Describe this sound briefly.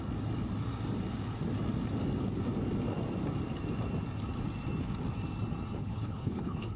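Low, steady rumble of wind and road vibration from a bicycle riding on wet pavement, picked up muffled through a handlebar-mounted GoPro's waterproof housing.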